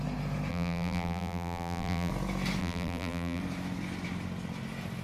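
Diesel engine of a long-nose semi tractor pulling an empty flatbed trailer as it drives past. Its deep, steady engine note, with tyre noise, is loudest about two seconds in, then fades as the truck moves away.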